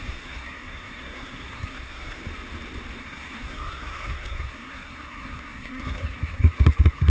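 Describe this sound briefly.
Plastic sled sliding fast over packed snow: a steady scraping hiss that builds as it picks up speed.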